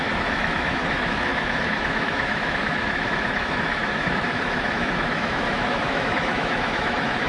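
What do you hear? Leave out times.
Band sawmill machinery running steadily without cutting: an even hum with a high whine on top.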